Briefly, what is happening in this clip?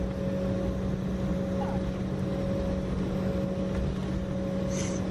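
Cabin noise of an Embraer ERJ-195 taxiing on its idling GE CF34-10E turbofan engines: a steady drone with a low hum and a higher whine.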